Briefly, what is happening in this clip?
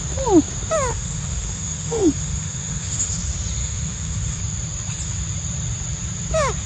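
Forest ambience: a steady high insect drone over a low rumble.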